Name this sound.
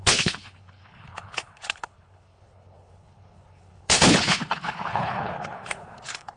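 rifle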